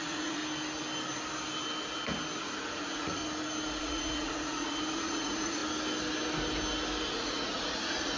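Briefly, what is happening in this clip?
Robot vacuum cleaner running.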